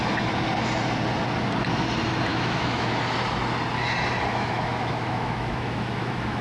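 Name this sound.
urban ambience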